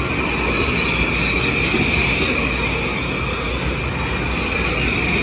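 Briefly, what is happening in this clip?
Metro-North M8 electric multiple-unit train rolling past along the platform as it slows to stop at the station. A steady low rumble, with a constant high squeal over it.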